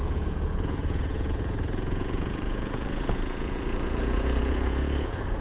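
A vehicle's engine running on the move, a steady low rumble that grows louder for about a second around four seconds in.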